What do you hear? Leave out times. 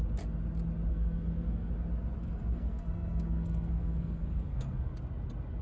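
1995 Land Rover Discovery 1 heard from inside the cabin while driving: a steady engine and road rumble.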